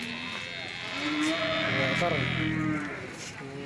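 A cow mooing: one long, low call starting about a second in and lasting about two seconds.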